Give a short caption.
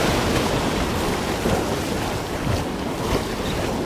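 Ocean surf washing and breaking on a sandy beach, with wind on the microphone. The wash swells louder a couple of times as waves run in.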